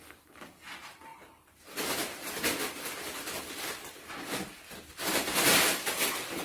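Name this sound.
rustling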